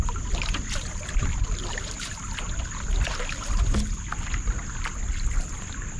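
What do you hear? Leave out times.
Paddle strokes beside a Wenonah J-210 marathon racing canoe: repeated small splashes and drips as the blade dips and lifts, with water washing along the hull.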